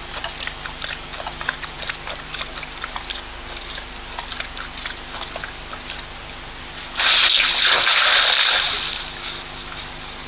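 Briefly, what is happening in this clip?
An African elephant flinging water from its trunk.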